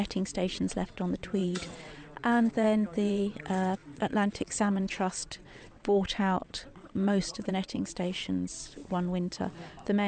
Paxton, Scottish Borders, UK - River Voices - Martha Andrews, Paxton House
Field recording with Paxton House curator Martha Andrews on the shingle shore at Paxton netting station on the River Tweed in the Scottish Borders.
Martha talks about the history of netting and the decline in fishing on the River Tweed, as the fishing boat rows a shot in the background.